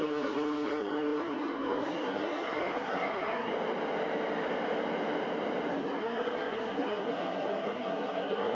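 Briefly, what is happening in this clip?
Limited express electric train rolling into a station platform and running past.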